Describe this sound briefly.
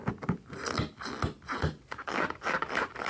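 Rubber balloon squeaking as fingers squeeze and rub it.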